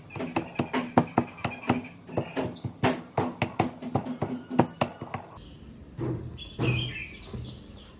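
A quick run of taps and pats as hands press a fabric panel down onto a speaker cabinet, with a couple of brief bird chirps.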